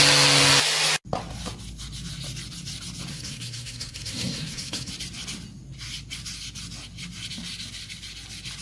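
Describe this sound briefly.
A low hum with a couple of sharp knocks as the knife is handled on the table.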